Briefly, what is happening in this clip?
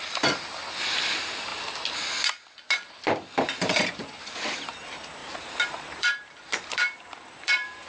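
Steel mason's trowel knocking, tapping and scraping on clay bricks and mortar while bricks are laid and trimmed. The knocks are irregular and sharp, and several ring briefly.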